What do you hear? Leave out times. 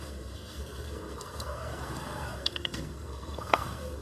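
Thin aluminium beer can handled and pressed by hand, giving scattered sharp crinkling clicks over a steady low hum.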